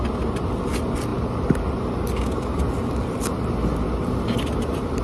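Steady low background hum, with faint short clicks and scrapes scattered through it from a kitchen knife slicing a peeled green mango into a plastic container.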